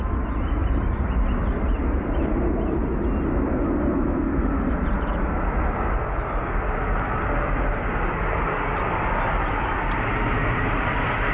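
Jet airliner engines running: a steady low rumble and rushing noise, with a faint steady whine coming in near the end.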